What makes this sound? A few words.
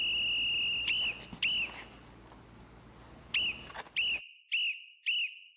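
whistle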